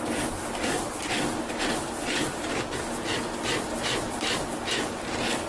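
A cat digging in granular cat litter in a litter box: a run of short rasping scrapes, about two a second.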